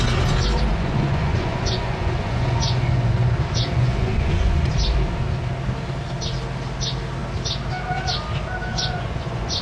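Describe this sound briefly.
Mini crawler bulldozer's diesel engine running with a steady low rumble as it pushes soil.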